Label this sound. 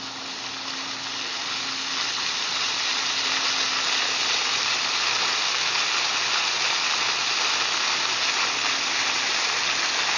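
fountain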